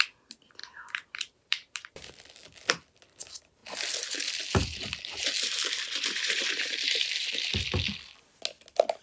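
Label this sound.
paper wrapper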